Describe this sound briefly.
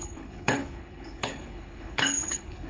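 Hand hammer striking the steel wheel studs and hub of a truck's rear wheel: many sharp metallic blows, each with a short high ring.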